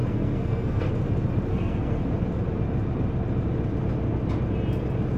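Steady low drone inside an Otokar Doruk 190H city bus cabin from its Deutz Euro 4 turbo-diesel engine running.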